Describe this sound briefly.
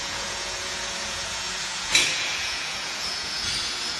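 Steady workshop background noise.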